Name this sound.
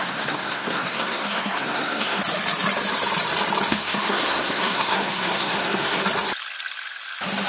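stream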